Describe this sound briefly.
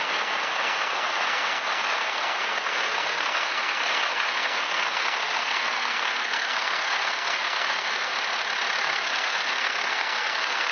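Diesel engine of a 2011 Ferrara rear-mount aerial ladder truck idling, a steady, even noise that does not change.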